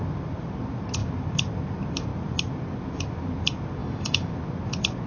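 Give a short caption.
Computer mouse clicking: about a dozen separate clicks, a few in quick pairs, over faint room tone.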